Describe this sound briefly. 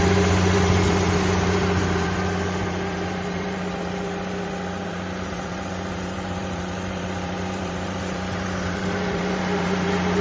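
Diesel engine of an enclosed portable air compressor running at a steady idle, just after starting, with an even, unchanging pitch.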